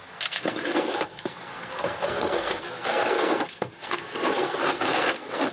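A glass pickle jar and a bottle being picked up, shifted and set down on a refrigerator shelf, close by: a run of uneven clunks and knocks with scraping and rustling between them.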